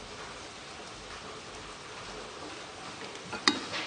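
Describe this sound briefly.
Hand ratchet wrench clicking in repeated strokes as it tightens the nut on the bolt of a newly fitted rear trailing-arm bushing.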